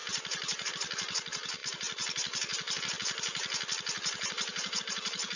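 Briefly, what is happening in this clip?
Small electric motor of a homemade toy oil-press machine running steadily, driving its rollers with a fast, even buzzing rattle.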